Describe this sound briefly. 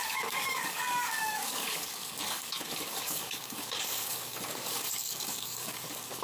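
Pork adobo bubbling and sizzling in a pot as the soy-vinegar sauce reduces and thickens.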